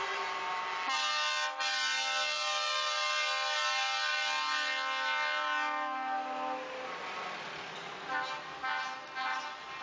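Diesel trucks passing in convoy, and a truck's air horn sounding one long multi-note blast for about five seconds that cuts off suddenly, followed by a few short horn toots near the end.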